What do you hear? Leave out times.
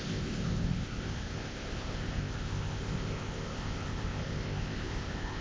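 Heavy rain falling steadily on a city street, mixed with road traffic.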